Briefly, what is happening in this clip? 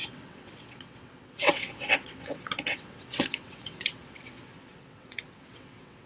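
Scattered small clicks and crinkly plastic-like rustling of things being handled on a desk.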